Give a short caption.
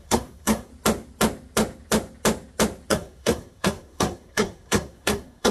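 Hammer driving roofing nails through corrugated roofing sheets into wooden purlins.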